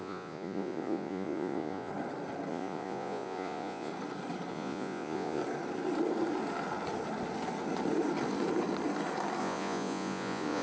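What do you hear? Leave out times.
Model train running along the track: the locomotive's electric motor humming and its wheels and wagons rolling over the rails.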